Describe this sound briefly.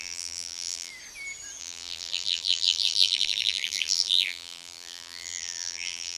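Wild birds singing: several short, high trilled phrases.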